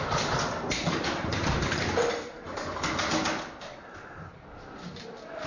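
A dense, irregular clatter of sharp clicks and knocks, thinning out and growing quieter about four seconds in.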